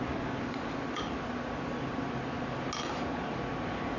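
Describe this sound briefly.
Fish-sauce braising liquid simmering and bubbling in a clay pot of catfish, with a metal spoon clinking against the pot a handful of times as the sauce is ladled over.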